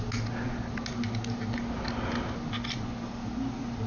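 A few faint, sharp plastic clicks from handling a handheld scanner and taking the SD card out of its slot under the battery cover, over a faint steady room hum.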